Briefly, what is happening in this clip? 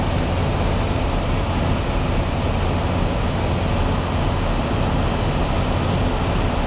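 Ultralight aircraft's engine and propeller droning steadily in level flight, heard from inside the cockpit with rushing air over it.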